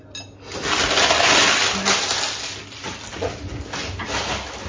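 Plastic sheet rustling and crinkling as it is gathered up. The rustling is loudest for about two seconds, starting a second in, and a few light clicks come just before it.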